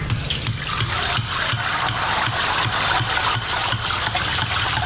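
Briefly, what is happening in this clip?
Hot oil in a wide kadai sizzling as drops of gram-flour batter fry into tiny boondi for motichoor laddu.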